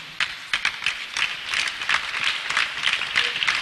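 A run of faint, irregular taps or knocks, several a second, over a quiet hiss.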